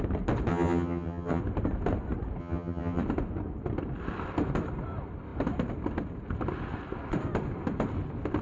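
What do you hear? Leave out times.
Fireworks display in full flow: aerial shells bursting in rapid, overlapping bangs and crackles with no let-up.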